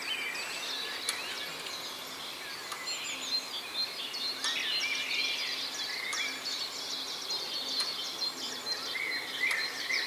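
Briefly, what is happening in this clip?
A DB class 650 diesel railcar dying away into the distance.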